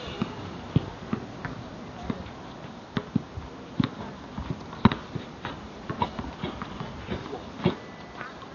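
Irregular sharp knocks and taps on a hard surface, about one or two a second, over a background murmur of voices.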